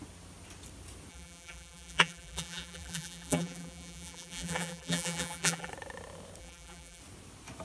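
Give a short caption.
Scattered small clicks, taps and rustles of a Teensy 3.2 board and its Dupont jumper wires being handled on a wooden workbench.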